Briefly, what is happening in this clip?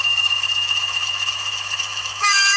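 Sound decoder of a Bachmann Class 20 diesel model playing a Class 20 English Electric engine through its small onboard speaker: a steady engine run with a high whine.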